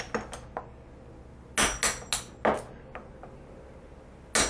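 Claw hammer tapping the back of a knife blade driven into a basswood block, splitting a slab off along the grain: sharp taps, four in quick succession about two seconds in and two more near the end.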